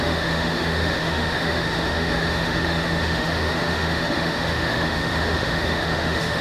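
A steady mechanical hum with a faint high whine above it, unchanging throughout.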